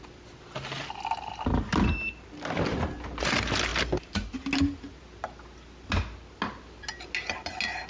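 Metal spoon knocking and clinking against a ceramic coffee mug, with liquid poured into the mug. Near the end come many quick clinks with a ringing tone, like stirring.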